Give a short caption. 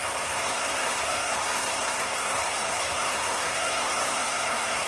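Steady, unchanging mechanical running noise with hiss and a few constant whine tones, with no separate events. The 16mm film is silent, so this is not the steam locomotive.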